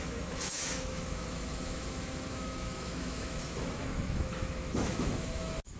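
Steady low rumble of heavy diesel construction machinery running close by, with a short hiss about a second in and a single clank about five seconds in. The sound cuts out abruptly for a moment near the end.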